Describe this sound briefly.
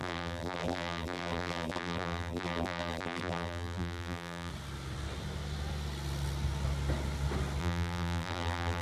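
TesCar CF3 mini piling rig's diesel engine running steadily.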